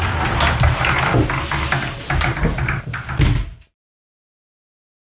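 A boy squeezing into a wardrobe compartment: rustling and knocking against the wooden cabinet, with a sharp knock about three and a half seconds in that sounds like the wardrobe door being shut. Just after that the sound cuts off to dead silence.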